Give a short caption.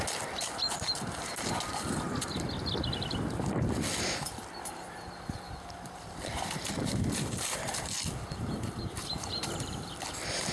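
A ridden horse's hooves clip-clopping irregularly on a dirt farm track, with voices at times.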